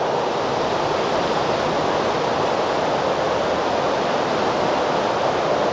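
Steady outdoor rushing noise, an even hiss with no distinct events.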